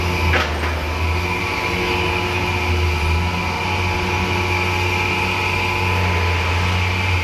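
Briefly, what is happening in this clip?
Auto shredder residue recycling machinery running steadily: a loud low hum with a steady high-pitched whine over it, like the fans and mills of an air separation line.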